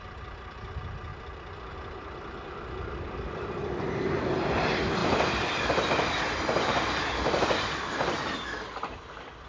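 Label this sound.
level crossing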